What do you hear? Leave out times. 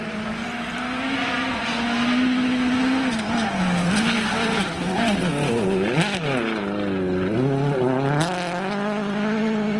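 Ford Fiesta RS WRC rally car's turbocharged four-cylinder engine at full speed on gravel, its pitch rising and falling through gear changes.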